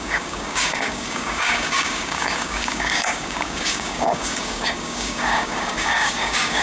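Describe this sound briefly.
A breastfed baby suckling at the breast: soft wet gulping sounds at an uneven pace, mixed with irregular sharp clicks.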